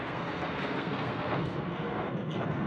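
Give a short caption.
Twin-turbofan jet engines of a nine-ship formation of MiG-29 fighters flying overhead, a loud, steady jet noise without letup.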